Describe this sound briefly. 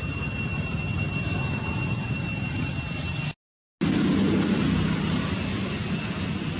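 Steady outdoor background noise, a low rumbling hiss.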